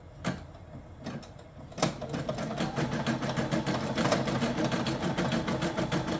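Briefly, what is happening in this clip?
Brother SE625 embroidery machine: a few single clicks.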